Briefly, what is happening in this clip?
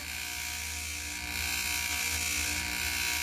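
Bench grinder motor running steadily while a forged kukri blade is pressed against the grinding wheel and lifted off again.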